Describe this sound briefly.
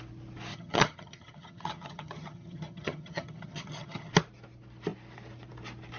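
Kraft cardboard shipping box being handled and folded open by hand: a few sharp cardboard snaps and knocks, about four loud ones, with softer handling noise between. A steady low hum runs underneath.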